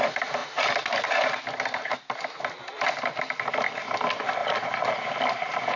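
Handling noise: a dense, irregular run of small clicks, taps and crackles.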